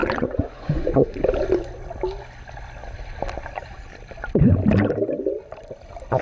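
Water sounds picked up by a waterproof action camera as it goes under in a swimming pool: a loud splash near the start, then muffled underwater water noise, with another loud surge of water about four seconds in.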